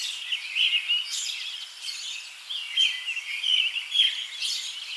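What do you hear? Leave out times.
Small birds chirping: a dense, continuous run of short, high chirps overlapping one another, with no low sound beneath.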